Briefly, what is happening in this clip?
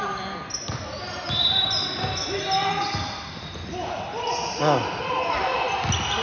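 Basketball game on a hardwood gym court: the ball bouncing, players and spectators calling out, and a few short high squeaks, all echoing in the large hall.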